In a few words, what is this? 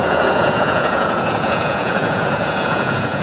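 train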